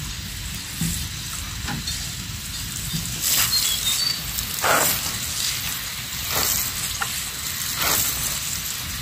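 Water from a plastic watering can sprinkling onto dry soil in about six short, faint hissing spurts, a second or two apart.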